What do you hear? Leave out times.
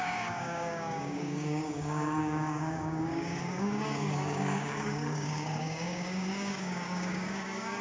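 National Hot Rod race cars' engines revving hard as they lap an oval, several at once, their pitch rising and falling as the drivers accelerate and lift through the bends.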